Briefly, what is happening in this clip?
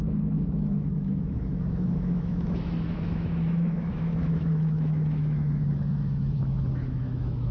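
Straight-piped 2006 Ford GT's supercharged 5.4-litre V8 exhaust, loud and rumbling as the car cruises, its engine note falling slowly in pitch as it eases off.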